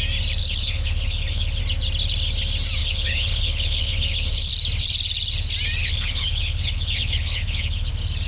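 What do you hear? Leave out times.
Small birds chirping and twittering in bursts over a steady low hum.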